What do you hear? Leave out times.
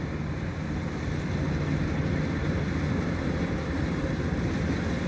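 Kubota DC-105X rice combine harvester running as a steady, distant drone while it cuts, with some wind on the microphone.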